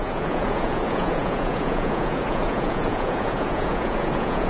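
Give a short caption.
Dead silence.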